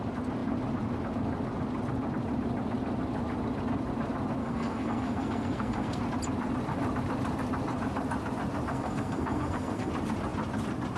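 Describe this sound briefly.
A steady mechanical drone with a constant low hum, like an engine or motor running without change.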